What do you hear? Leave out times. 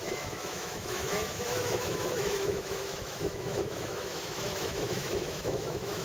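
Sea waves breaking and washing over a rocky shore, with wind buffeting the microphone. A faint wavering pitched sound runs underneath.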